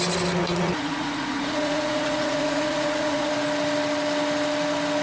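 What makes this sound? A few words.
cutting seaweed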